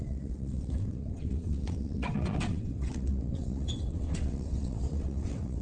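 Dry-erase markers clicking and scraping against a whiteboard over a steady low room hum, with one louder short knock about two and a half seconds in.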